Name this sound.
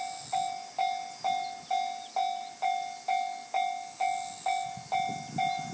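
crossing bell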